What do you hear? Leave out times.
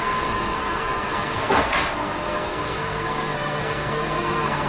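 Diesel heavy-equipment engine running steadily under load with a steady whine, as the steel ramp carrying a CAT 272D skid steer is raised to tip it.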